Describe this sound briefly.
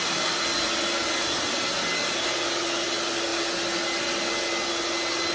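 Shop vac running steadily with a high whine and rushing air, its brush head rubbed over bare drywall to pick up sanding dust before priming.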